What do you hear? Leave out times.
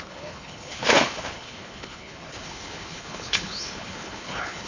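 Birds chirping now and then in the background, with a few sharp clicks and clinks as metal bowls and pans are handled at an outdoor clay stove.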